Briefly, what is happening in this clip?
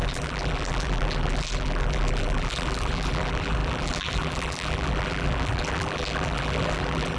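Steady rain falling on a porch, with many sharp close drops striking the surface at irregular moments over a low rumble.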